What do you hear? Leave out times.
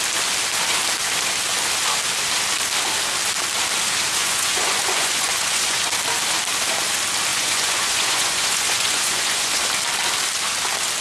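Soft rain ambience.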